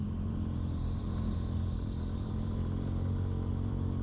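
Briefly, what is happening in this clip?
2007 Kymco 250cc scooter's single-cylinder four-stroke engine running under way.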